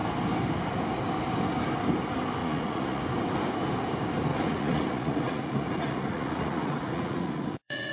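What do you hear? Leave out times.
Ex-Hannover Düwag TW6000 electric tram running along street track, with a steady rumble from wheels and running gear and a faint steady motor hum.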